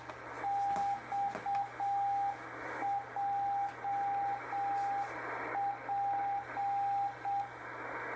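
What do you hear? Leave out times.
Shortwave receiver in CW mode on 5058 kHz: band static and hiss.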